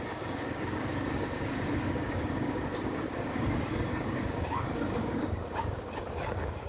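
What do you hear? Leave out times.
A 150 cc motorcycle engine running steadily while riding along a dirt road.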